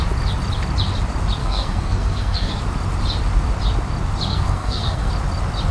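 Wind rumbling on the microphone in an open field, with short high chirps repeating about twice a second.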